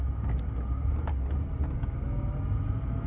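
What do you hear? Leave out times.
A car engine runs low and steady, heard from inside the cabin as the car creeps along, with a few faint clicks. A faint drawn-out high tone wavers in the background, which the driver takes for La Llorona's cry, still sounding but fainter.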